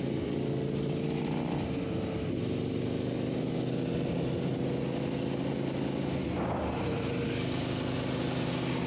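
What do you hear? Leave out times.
KTM 790 Duke parallel-twin engine swapped into a sport quad, running loud under way with its pitch rising and falling with the throttle.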